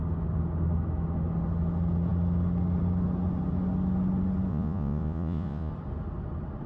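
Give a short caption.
Turbocharged FA24 flat-four of a Subaru WRX with a Perrin turbo inlet, accelerating under boost, engine pitch rising.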